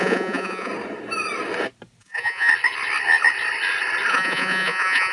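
Nature-sound tracks playing from a Timex T617S clock radio's speaker. First comes a steady rushing track with a few falling chirps. It cuts out for a moment about one and a half seconds in as the next sound is selected, then a pulsing chorus of croaking frogs begins.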